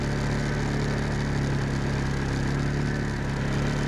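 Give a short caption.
Off-road vehicle engine running steadily while driving along a dirt trail, its pitch rising and falling slightly with the throttle a few times.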